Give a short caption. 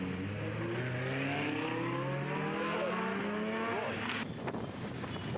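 Lamborghini Huracan Performante Spyder's V10 engine accelerating hard, its pitch climbing and dropping back several times as it shifts up through the gears.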